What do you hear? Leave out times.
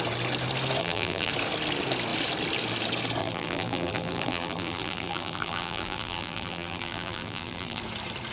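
Water from two garden hoses pouring steadily into five-gallon plastic buckets during a timed flow test of the hose supply.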